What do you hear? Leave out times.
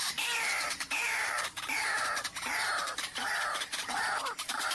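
White-breasted waterhen calling.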